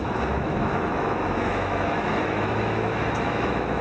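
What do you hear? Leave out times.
Fire engine driving, heard from inside the cab: steady engine drone and road noise.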